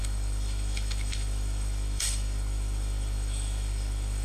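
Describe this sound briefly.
Computer keyboard being typed on in a quick run of light key clicks.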